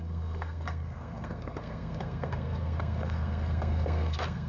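Skateboard wheels rolling on concrete sidewalk, a steady low rumble. Near the end come a few sharp clacks as the board's tail is snapped down to pop a flatground trick.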